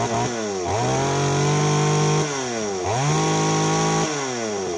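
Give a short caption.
Poulan 3400 Countervibe two-stroke chainsaw idling steadily.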